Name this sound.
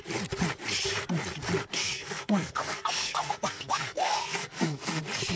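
saw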